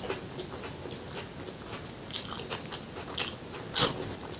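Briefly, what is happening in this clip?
Close-up eating sounds: about a dozen irregular crisp crunches and snaps as raw green chillies are broken by hand and bitten, with soft chewing between.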